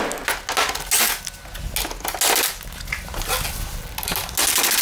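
A power screwdriver rattling in several short bursts as it backs screws out of an air conditioner's casing, with small clicks and knocks between the bursts.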